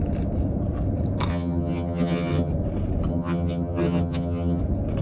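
Close-up chewing and biting of Church's fried chicken, with a few short crisp crunches, over a steady low hum.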